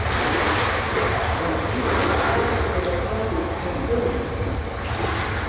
budapest, dandár gyógyfürdő, thermal bath
inside a traditional hungarian thermal bath, some water splashes and conversations plus the hum from the heating
international city scapes and social ambiences